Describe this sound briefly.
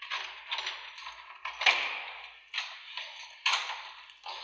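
Keys and a door lock being worked as an apartment door is unlocked and opened.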